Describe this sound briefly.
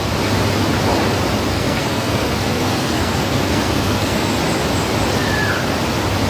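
Heavy rain falling steadily, with runoff pouring off a roof edge.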